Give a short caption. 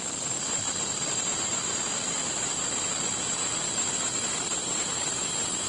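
Handheld electric angle grinders cutting carved stone lattice panels: a loud, steady high whine over a grinding hiss.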